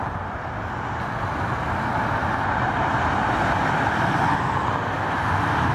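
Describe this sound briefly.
Twin jet engines of a Southwest Boeing 737 at takeoff power as it rolls and climbs out.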